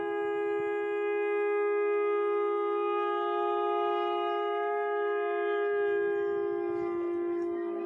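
Two ritual horns blown together in one long, unbroken note at two slightly different pitches, sounded for the temple deity's aarattu ritual bath.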